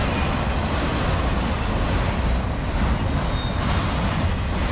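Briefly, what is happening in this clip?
Norfolk Southern intermodal freight cars, double-stack container wells and trailer flats, rolling past at about 50 mph: a loud, steady rumble of steel wheels on rail with clickety-clack from the rail joints.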